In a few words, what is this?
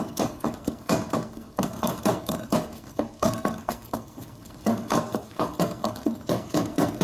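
stirring pot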